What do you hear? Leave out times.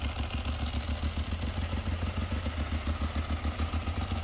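Ducati 1198S's 1198 cc L-twin engine idling steadily through an Akrapovic exhaust, with an even, low-pitched beat.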